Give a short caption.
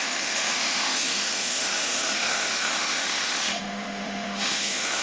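Wood lathe spinning a wooden spindle while an abrasive sanding pad is held against it: a steady motor hum under a loud rubbing hiss.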